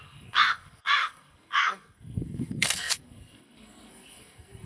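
A crow cawing four times in quick, even succession, then a short burst of noise with a low rumble about two and a half seconds in.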